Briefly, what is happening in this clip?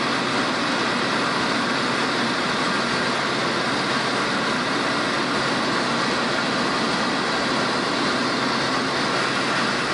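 Tecnam P92 ultralight's piston engine and propeller running steadily in cruise, heard from inside the cockpit as a constant drone.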